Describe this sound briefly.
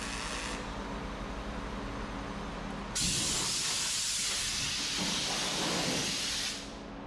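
Wire-feed (MIG) welder crackling and hissing as it lays beads along a steel rocker panel, in long runs with short pauses between them.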